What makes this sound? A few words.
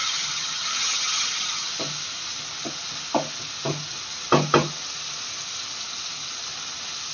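frying food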